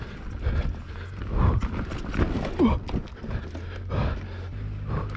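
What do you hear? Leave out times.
YT Jeffsy full-suspension mountain bike racing down a rough enduro trail: a dense, irregular clatter of knocks and rattles as the wheels, suspension and chain hit roots and rocks. Steady low wind rumble on the rider-mounted microphone.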